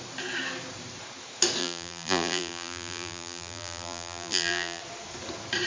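Metal spatula scraping and knocking against a wok in about five separate strokes as caramel-coated saba banana slices are turned, over a faint steady frying sizzle.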